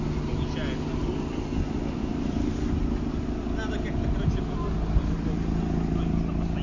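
Mazda RX-8's supercharged rotary engine idling steadily while warm.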